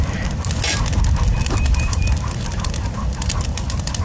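Brush pile of wet, green tree branches burning, crackling with irregular sharp pops over a low rumble.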